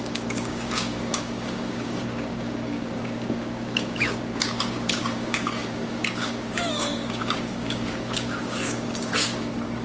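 Close-up eating sounds of a person chewing and smacking on sauced fried chicken, biting and tearing the meat off the bones, with many short wet clicks and crunches. A steady low hum runs underneath.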